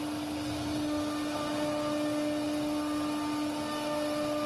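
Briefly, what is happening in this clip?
CNC router spindle running with a steady whine as its bit carves a floral pattern into a wooden door panel.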